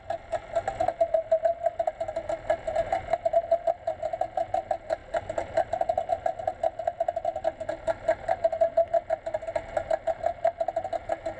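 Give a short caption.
A small engine running steadily, heard through the water as an even, rapidly pulsing hum.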